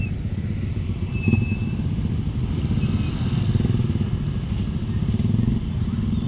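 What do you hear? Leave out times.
Many motor scooter engines idling and moving off together: a steady low drone of small engines.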